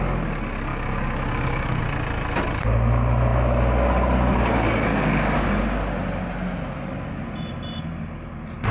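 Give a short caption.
Diesel engines running: a JCB 3DX backhoe loader, and a New Holland 4710 tractor, both driving and ticking over.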